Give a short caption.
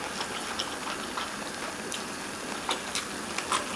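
People loudly slurping mouthfuls of instant ramen noodles, about nine slurps over a steady low hiss.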